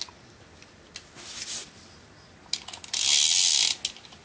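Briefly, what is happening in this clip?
Handling noise from a Shimano TLD 30 two-speed fishing reel being picked up and turned over: scattered light clicks and knocks.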